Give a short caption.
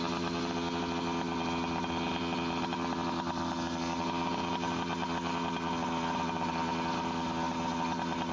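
FM-80 two-stroke motorized-bicycle engine with a small expansion chamber.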